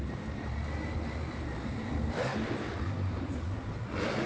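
Monster truck engine revving as the truck drives around the arena floor, a heavy, loud rumble that surges louder twice, about halfway through and near the end.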